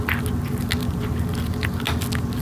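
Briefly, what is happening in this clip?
A cat chewing and crunching on a freshly caught southern flying squirrel: irregular wet clicks and crunches, a few of them louder, over a low steady background hum.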